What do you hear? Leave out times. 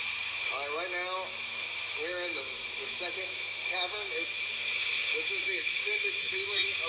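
A steady, loud hiss runs throughout, with indistinct voices talking off and on through the first two-thirds or so.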